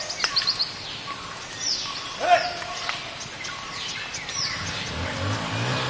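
Scattered short bird chirps, then a vehicle engine starts up about four and a half seconds in, rising in pitch and then running steadily, and becomes the loudest sound by the end.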